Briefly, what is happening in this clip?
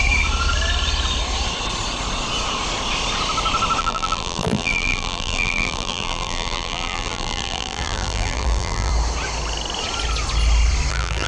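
Small birds chirping throughout.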